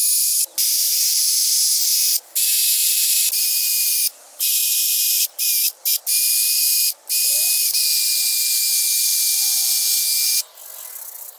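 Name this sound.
spray can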